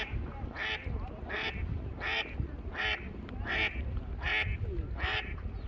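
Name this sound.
duck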